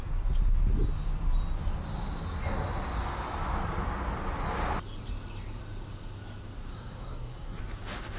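Steady high drone of insects outside, over a low room hum, with a sharp thump right at the start. About halfway the background changes abruptly to a quieter hum with a few faint clicks.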